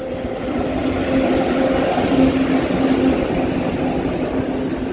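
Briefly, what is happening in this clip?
PKP SM42 diesel shunting locomotive passing with an EP07 electric locomotive coupled behind, its engine giving a steady low hum over the rumble of the wheels.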